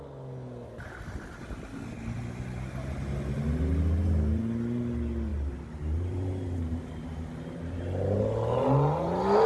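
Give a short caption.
Sports car engines revving and accelerating hard, with the engine pitch climbing through the revs and dropping away as the cars pass. Each run peaks briefly.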